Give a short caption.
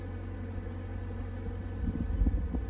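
Tractor engine running steadily under load as it powers a side-mounted hydraulic rotating brush, making a continuous hum of many even tones.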